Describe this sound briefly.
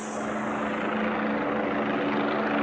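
Agusta A109 twin-turbine helicopter flying low overhead: steady rotor and turbine noise with a low drone whose pitch shifts as it circles.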